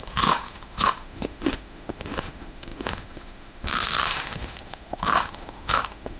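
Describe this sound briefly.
A person biting into and chewing crunchy food.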